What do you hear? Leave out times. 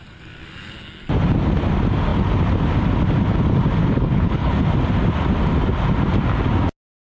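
Motocross dirt bike engine revving on a dirt track.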